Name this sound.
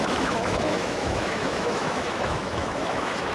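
wind and water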